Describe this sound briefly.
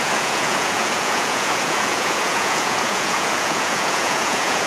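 Mountain stream rushing over rocks and small cascades, a steady sound of running water.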